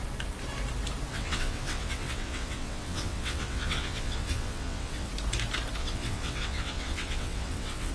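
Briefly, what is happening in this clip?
Computer keyboard typing in several quick bursts of keystrokes with short pauses between them.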